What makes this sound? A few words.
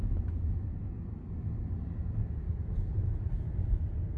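car road noise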